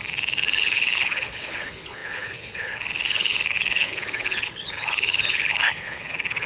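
Green water frog calling, its vocal sacs puffing out: three croaking bouts of about a second each, each one a fast rattling run of pulses.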